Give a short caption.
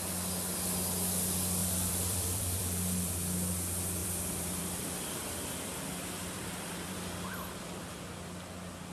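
Hybrid electric road train moving slowly past: a steady low drone from its drive.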